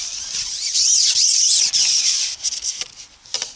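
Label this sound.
rubbing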